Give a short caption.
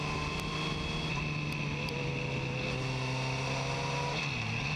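Yamaha R1 sport bike's inline-four engine heard from on board, its pitch falling and rising again in long swells as the rider rolls off and accelerates, with a few sudden jumps in pitch at gear changes, over steady wind rush.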